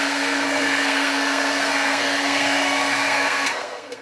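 Handheld hair dryer running steadily with a whir and a hum. It is switched off about three and a half seconds in and winds down, and a knock follows near the end.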